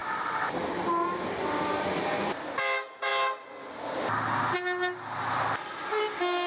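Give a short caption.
Train horns sounding a long run of short multi-tone blasts, the pitch changing from note to note, with the rumble of trains running through in between.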